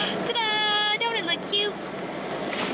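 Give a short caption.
Crinkling and rustling of tissue paper and a paper gift bag being handled, over the steady blowing of a car's air conditioning on full.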